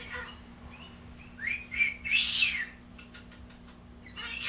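A bird calling: a run of short rising chirps, then a loud call that rises and falls about two and a half seconds in, with more calls near the end.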